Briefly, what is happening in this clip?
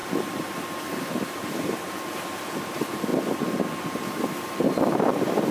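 Wind buffeting the microphone on a small passenger boat under way, over the boat's engine running steadily and the wash of its wake.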